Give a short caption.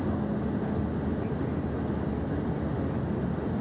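Steady cabin noise of an Embraer ERJ-145XR regional jet on final approach: engine and airflow noise as an even roar, with a steady low hum.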